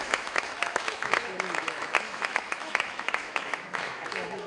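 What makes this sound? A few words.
audience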